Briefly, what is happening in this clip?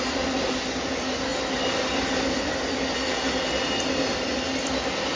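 A long string of Amtrak auto carrier cars rolling past: a steady rumble of steel wheels on rail with a constant ringing hum and some clickety-clack over the joints.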